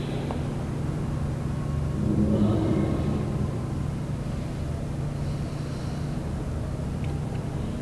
Av Wallace Simonsen - Nova Petrópolis, São Bernardo do Campo - SP, 09771-120, Brasil - Building ladder
This is a building ladder recorded at the second floor of a 25 floor building. It was recorded by a Tascam DR-05.